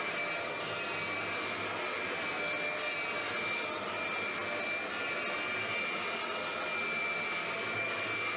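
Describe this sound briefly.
1989 Kirby G4 Tech Drive upright vacuum cleaner running while being pushed over carpet, with a steady high-pitched whine over its motor hum.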